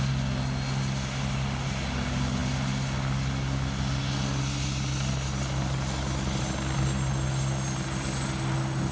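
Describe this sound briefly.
Agusta A109 K2 helicopter running on the ground with its main rotor turning, from its twin turboshaft engines: a steady low drone under a high turbine whine.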